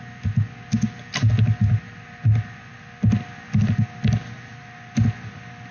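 Typing on a computer keyboard: irregular clusters of keystrokes with pauses between them, the last about five seconds in.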